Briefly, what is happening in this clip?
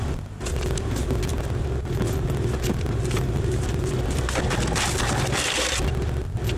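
Kubota KX040-4 mini excavator's diesel engine running under load while its hydraulic forestry mulcher head spins and shreds brush, with constant crackling and snapping of wood.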